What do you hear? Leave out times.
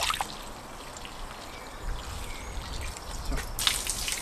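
Salt pouring from cartons into a large bowl with a hissing trickle, and hands stirring through the salt in the bowl. There are two long pours or stirs.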